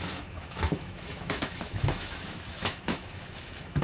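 Hands handling a sealed cardboard box on a table: a scattered series of sharp crinkles and taps, about six in four seconds.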